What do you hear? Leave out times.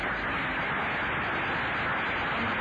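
Steady static hiss that starts abruptly and holds at an even level.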